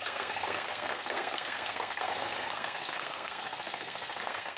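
AGM MG 42 airsoft electric gun (AEG) firing one long full-auto burst: a loud, very rapid clatter that stops just before the end.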